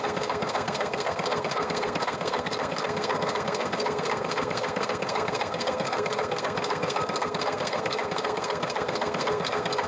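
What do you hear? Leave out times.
Kubota Universe KND6C single-cylinder stationary diesel engine running steadily with an even, rapid firing beat.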